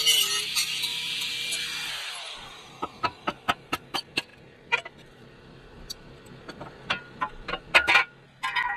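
Angle grinder cutting through a rusted steel cattle-grid bar, then spinning down about one and a half seconds in. A series of sharp, irregular metallic clanks follows as cut steel bars are knocked and lifted out of the grid.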